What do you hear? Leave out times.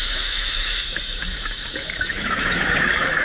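Scuba diver breathing through a regulator underwater.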